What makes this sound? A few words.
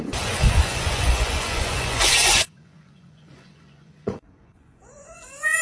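cat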